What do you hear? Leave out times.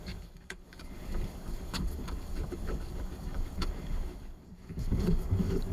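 Hand tools working on a Jeep Wrangler JKU tailgate as its broken check strap is unbolted and pried out: scattered clicks and knocks with rubbing and scraping of metal on plastic.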